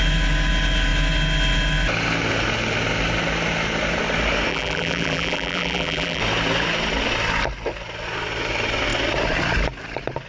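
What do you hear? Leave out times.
Helicopter hovering close overhead: rotor and engine noise with heavy downwash wind on the microphone.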